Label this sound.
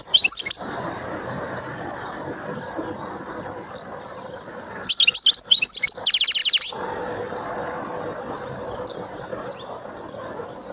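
goldfinch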